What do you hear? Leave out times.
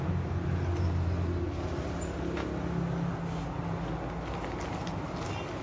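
Steady low engine hum of vehicle traffic.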